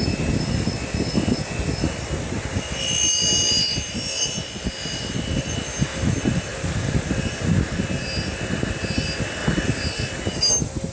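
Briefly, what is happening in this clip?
Wire wheel on a bench grinder running, with a steel axe head pressed against it: a steady scratchy rasp and a high whine as the wire bristles strip rust, paint and patina from the head.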